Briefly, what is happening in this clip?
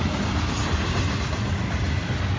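Florida East Coast Railway intermodal freight train's double-stack container well cars and trailer-carrying flatcars rolling steadily past, steel wheels running on the rails without a break.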